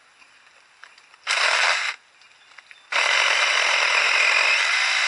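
Small handheld power saw for pruning, run in a short burst about a second in, then started again about two and a half seconds in and run steadily.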